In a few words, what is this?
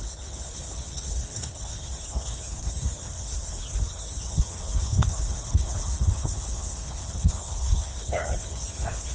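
golf putt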